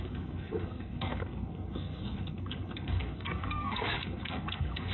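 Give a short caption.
Tabby kitten suckling milk from a nursing bottle: quiet, rapid wet clicking of its mouth on the nipple as it drinks in quick small sips.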